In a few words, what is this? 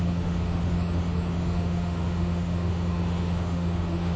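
motor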